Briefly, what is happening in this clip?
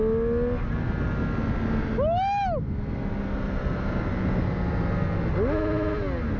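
Motorcycle engine under way.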